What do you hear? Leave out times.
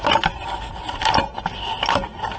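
A run of irregular sharp clicks and light clinks, about a dozen.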